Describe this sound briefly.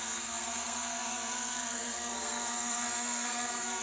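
Quadcopter's electric motors and propellers humming steadily as it hovers overhead.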